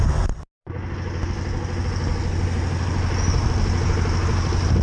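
A steady motor hum with a low drone and a thin high whine above it, starting after a rumble of wind and a sudden cut to silence under a second in.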